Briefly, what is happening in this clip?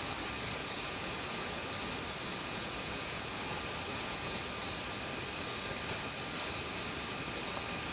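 Steady insect chorus: a continuous high, finely pulsing trill.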